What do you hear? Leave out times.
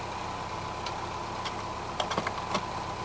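Boat engine running steadily, with a constant thin whine over its hum.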